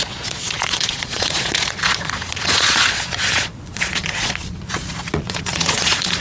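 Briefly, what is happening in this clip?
Crinkling, rustling and tearing of plastic and paper screen-protector packaging as it is handled and opened, in several stretches with short pauses between.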